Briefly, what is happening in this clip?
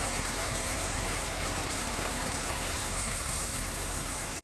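Scania S tractor unit's Euro 6 diesel engine idling steadily, heard at the open engine bay under the tilted cab.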